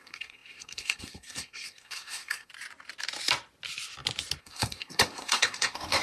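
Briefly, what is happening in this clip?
Heavy cardstock note cards being handled and creased on a desk.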